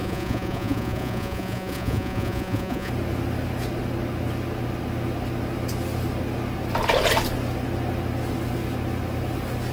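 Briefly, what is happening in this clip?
Blue Shave Club cartridge razor drawn across a lathered scalp in short strokes, faint scraping under a steady mechanical hum in the room.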